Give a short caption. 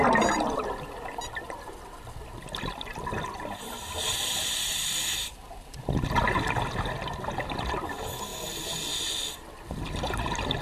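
A scuba diver's regulator breathing underwater: a short hissing inhalation alternating with a longer rush of exhaled bubbles, about seven or eight breaths.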